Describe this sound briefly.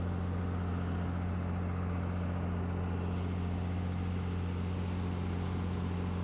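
John Deere 3350 tractor's six-cylinder diesel running steadily under load while it pulls and drives a Zmaj 222 corn picker through standing maize.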